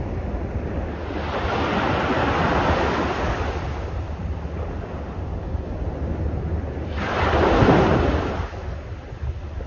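Small waves breaking and washing up on a sandy beach, two swells of surf: a broad one a second or so in and a shorter, louder one about seven seconds in. Wind rumbles on the microphone underneath.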